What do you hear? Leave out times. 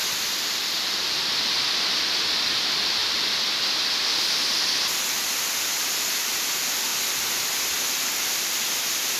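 Heavy rain pouring steadily, a dense even hiss of water falling on roofs and streets.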